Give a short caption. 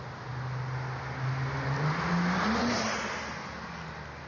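Lexus IS V6 running through a Tsudo SP2 dual axle-back exhaust as the car accelerates up to and past the listener.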